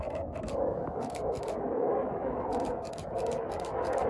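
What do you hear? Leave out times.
Eurofighter Typhoon jet engines rushing overhead.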